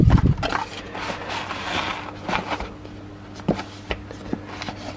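A cardboard gift box handled by hand: a dull thump just after the start, then soft scrapes, rustles and light taps as the box is picked up and turned over.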